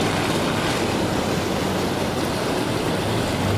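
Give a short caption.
SsangYong Musso 3.2 with its six-cylinder petrol engine fording a shallow creek: a steady rush of splashing water around the wheels over a low engine hum.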